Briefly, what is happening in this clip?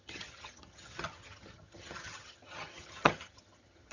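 Gloved hands tossing chopped raw vegetables (broccoli, green beans, zucchini, onion) through marinade in a large bowl: faint, irregular rustling and soft clicks of the pieces knocking together.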